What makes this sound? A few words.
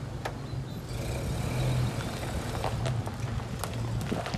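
car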